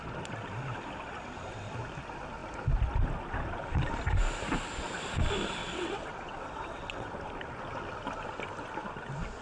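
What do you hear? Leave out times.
Underwater ambience picked up by a diver's camera.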